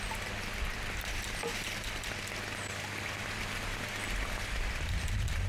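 Lake water splashing and dripping with scattered small clicks, joined about three and a half seconds in by a low rumble of wind on the microphone that grows louder.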